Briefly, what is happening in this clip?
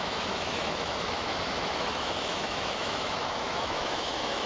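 Water rushing at full flow out of an open fire hydrant outlet and spraying across pavement, a loud steady rush that does not let up. This is the hydrant's annual flush, which checks that the valve works and clears debris from the service line.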